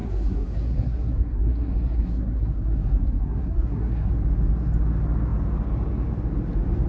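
Steady low rumble of car engines running, with no revving.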